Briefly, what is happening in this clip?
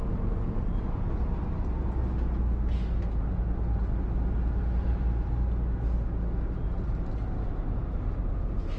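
Leyland Leopard bus's 11.1-litre Leyland 680 diesel engine running on the road.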